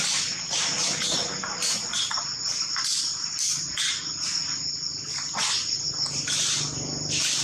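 Insects trilling steadily in a high, even drone, with short dry rustles about once a second over the top.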